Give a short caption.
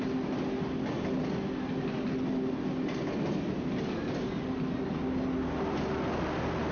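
Union Pacific passenger cars rolling slowly past close by, their steel wheels clicking and clattering over the rail joints.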